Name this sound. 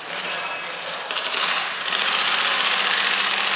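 tractor engine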